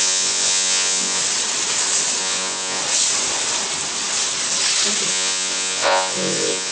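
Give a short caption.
Food sizzling in a frying pan on a stove as it is stirred, a steady hiss.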